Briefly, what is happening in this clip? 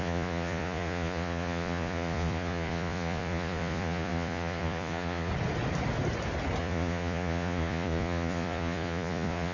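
Heavy rain falling steadily in a thunderstorm, with a low rumble of thunder underneath.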